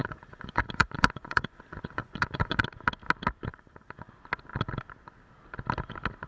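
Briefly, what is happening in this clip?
Continuous rough rattling and knocking from an action camera being carried along at speed, with a rumbling noise underneath.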